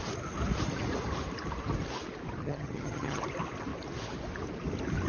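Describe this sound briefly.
Strong wind buffeting the microphone in gusts, over choppy waves lapping and slapping against an inflatable boat.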